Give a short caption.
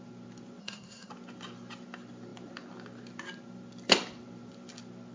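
Small clicks from the dials and buttons of a Pentax K-5 DSLR being turned and pressed.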